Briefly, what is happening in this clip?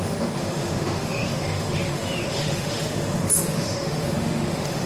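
Forest background.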